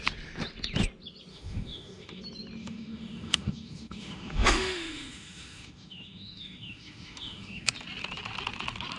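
Birds chirping in the dawn chorus, with a few sharp handling clicks and one louder brief bump about halfway through.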